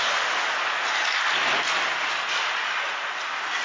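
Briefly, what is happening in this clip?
Ice hockey play in an indoor rink: a steady scraping of skate blades on the ice, broken by frequent sharp clacks and knocks of sticks and puck.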